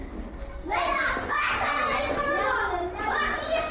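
Children's voices chattering and talking, starting about a second in.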